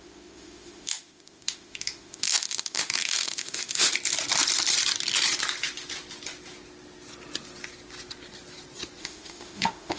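Plastic shrink-wrap on a deck of cards being torn open and peeled off: a sharp tick about half a second in, then dense crinkling of the plastic for a few seconds, easing into a few faint crackles.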